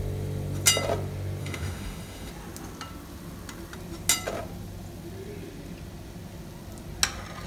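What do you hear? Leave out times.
Shankarpali dough pieces frying in hot oil with a soft sizzle, while a steel slotted spoon scrapes and clinks now and then against the aluminium pan and the plate as pieces are lifted out to drain.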